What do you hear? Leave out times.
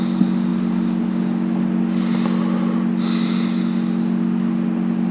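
A steady low electrical hum, several even tones held without change, over a faint hiss.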